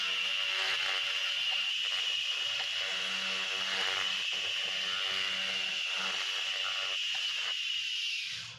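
3 kW laser cleaner ablating grime off an aluminium gearbox casing: a loud, steady hissing crackle with a high whine. It cuts off about eight and a half seconds in.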